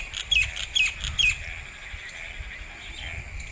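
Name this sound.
bird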